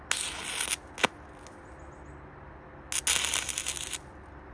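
Stick-welding arc crackling as a flux-coated rod is struck on a steel plate: two short bursts of crackle, one about a third of a second in and one around three seconds in, each under a second, with a sharp tick between them. The arc catches only briefly each time, the sign of an arc that is hard to start and keep going.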